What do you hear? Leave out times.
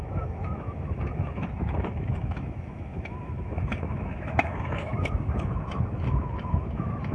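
Wind rumble on the microphone and rolling noise while riding a bicycle along a paved path, gusting and steady, with scattered light clicks and rattles.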